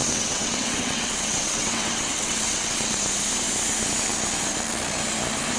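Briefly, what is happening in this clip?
Super stock pulling tractor's turbocharged engine running at full throttle under load as it pulls a weight-transfer sled. A steady high-pitched whine sits over the engine noise.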